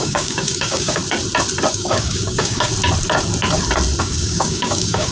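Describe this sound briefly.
Strips of burger steak frying with a faint sizzle in a nonstick grill pan, in their own rendered fat with no added oil, while a wooden spatula stirs them, making irregular clicks and scrapes against the pan.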